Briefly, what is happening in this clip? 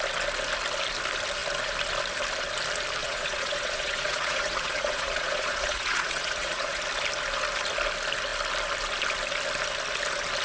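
Steady rain falling, an even hiss with no distinct events, picked up by a trail camera's microphone.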